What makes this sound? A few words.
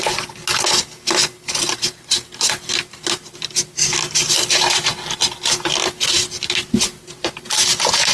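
paper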